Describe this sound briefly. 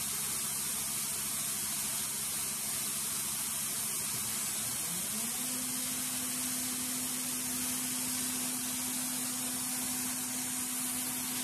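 CNC spindle milling a slot in aluminium plate with a small end mill, under a steady hiss from the mist-coolant spray nozzles.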